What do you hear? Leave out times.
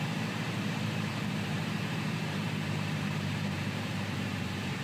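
Piper Warrior's four-cylinder piston engine and propeller droning steadily, heard inside the cabin on final approach.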